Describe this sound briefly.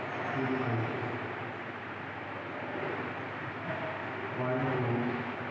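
Steady rushing background noise throughout.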